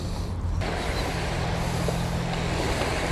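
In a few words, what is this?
engine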